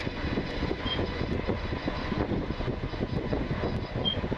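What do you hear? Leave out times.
Wind buffeting the microphone while riding an electric bike: a dense, loud, low rumble.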